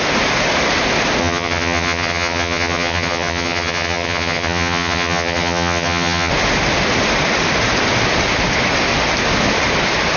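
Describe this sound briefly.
Steady heavy rain falling.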